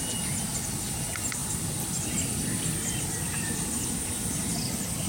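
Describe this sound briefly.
Outdoor field ambience.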